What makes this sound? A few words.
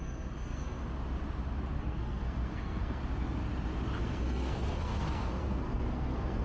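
vehicle noise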